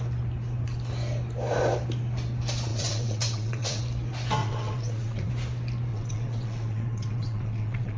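Close-up mouth sounds of eating spaghetti and meatballs: chewing, with wet smacks and clicks clustered about two and a half to four and a half seconds in, over a steady low hum.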